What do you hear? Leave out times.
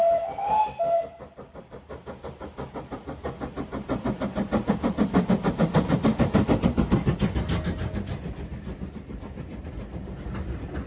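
Steam locomotive approaching on the adjacent track, working with rapid, even exhaust chuffs.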